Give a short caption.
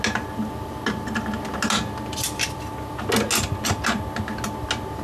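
Plastic memory flaps being fitted by hand into a Cremer CF1220 tablet counter's memory flap unit.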